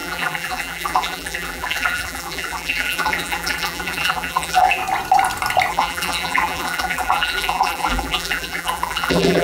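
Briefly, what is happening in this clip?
Thin stream of hot water from a gooseneck kettle poured onto the coffee bed in a pour-over dripper.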